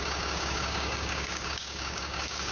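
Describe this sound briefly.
Bucket truck's engine running steadily at idle, with a wavering higher tone over it.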